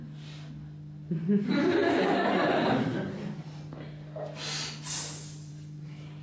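Audience laughing for about two seconds, then two short, sharp hisses about four and a half seconds in, over a faint steady low hum.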